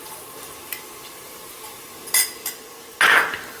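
A steel spoon clinking lightly against a pressure cooker as fennel seeds are spooned into hot ghee, with a louder burst of noise near the end.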